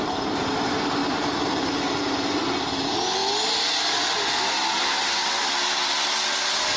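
Drag-race cars' engines running hard at the starting line, then rising in pitch as they launch about three seconds in, with a loud swell near the end.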